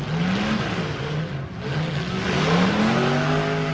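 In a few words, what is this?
car engine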